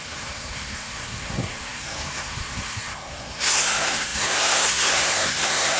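Compressed-air paint spray gun spraying a coat of paint: a loud, steady hiss that starts suddenly a little past halfway, when the trigger is pulled.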